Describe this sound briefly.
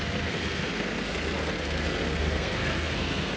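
M48 tanks driving.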